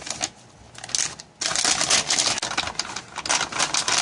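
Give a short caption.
Plastic packaging of an MRE flameless ration heater being cut open with a knife and handled, crinkling and rustling in irregular bursts.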